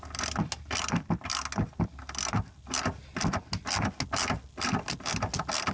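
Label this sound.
ratchet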